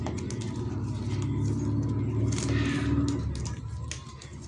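A low steady hum that swells and then fades shortly before the end, with faint ticks and rubbing from plastic craft wire being pulled and knotted by hand.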